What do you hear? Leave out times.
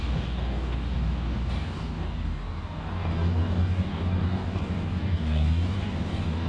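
Diesel engine of a tracked, high-rail rail-threading machine running steadily.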